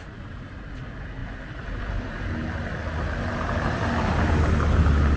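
A motor vehicle approaching and passing close by, its engine hum and tyre noise growing steadily louder to a peak about five seconds in, then starting to fade.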